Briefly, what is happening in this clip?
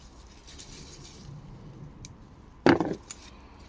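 Potato plant stems being pulled up by hand, snapping and rustling.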